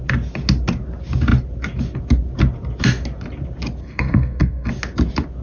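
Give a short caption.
Irregular small clicks and taps of a lock mechanism being worked by hand with a thin pick, its wooden pins knocking and sliding in the slots of black plates. A few clicks are sharper.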